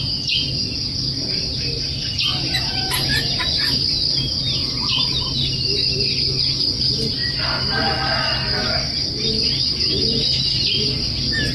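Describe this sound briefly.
Outdoor insect chorus: a steady high-pitched buzz.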